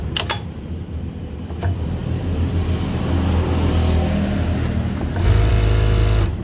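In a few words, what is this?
sewing machine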